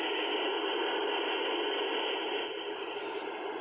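Icom IC-705 transceiver's speaker giving a steady hiss of receiver noise, cut off above and below like a speech passband, easing slightly in the last second.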